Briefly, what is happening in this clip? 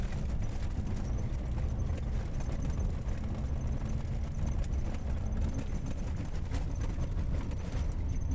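Truck engine and road noise heard from inside the cab on an unpaved dirt road: a loud, steady low rumble with frequent rattles and knocks from the cab over the rough surface.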